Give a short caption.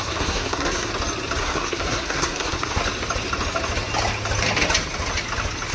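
A Swaraj 834 XM tractor's three-cylinder diesel engine running steadily close by, with a fast, even low throb.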